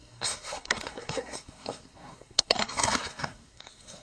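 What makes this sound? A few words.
rustling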